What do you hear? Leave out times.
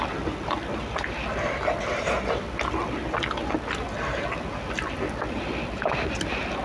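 Eating sounds of someone eating rice and tempeh sambal with her fingers.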